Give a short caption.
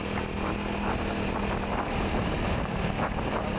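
Motorcycle engine running while riding in third gear, its pitch slowly rising and falling with speed, over steady wind and road noise.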